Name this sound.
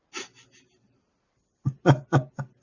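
laughter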